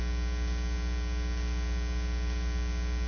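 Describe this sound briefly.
Steady electrical mains hum: a low buzz with many overtones, unchanging and with no other events.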